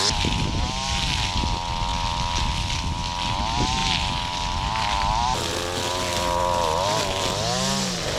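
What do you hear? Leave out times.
Gas string trimmer (weed whacker) running while cutting tall grass and weeds, its engine speed rising and falling again and again as the throttle is worked.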